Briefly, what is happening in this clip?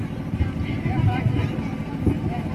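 Steady low rumble with faint voices behind it.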